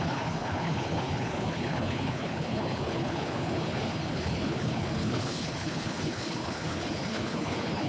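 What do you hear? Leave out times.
Jet engines of a Boeing 737 running steadily on the ground, a continuous drone with a thin high-pitched whine over it.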